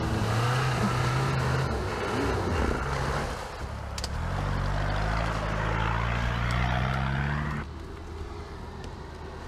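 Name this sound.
car engine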